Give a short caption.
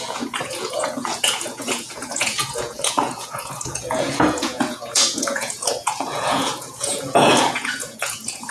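Close-up eating sounds of fried chicken: wet chewing, lip smacking and meat being torn apart by hand, in small irregular smacks and clicks.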